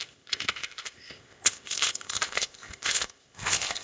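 Foil Pokémon booster pack wrapper crinkling and being torn open by hand: a few faint crackles at first, then several loud bursts of crinkling from a little before halfway in.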